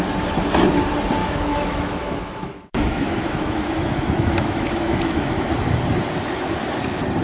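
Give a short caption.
Merseyrail Class 507 electric train running past, its wheels clacking over rail joints in a steady rhythm.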